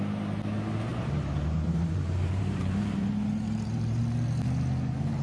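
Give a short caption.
Off-road 4x4 vehicle engines running and revving, their pitch rising and falling several times as they pull away.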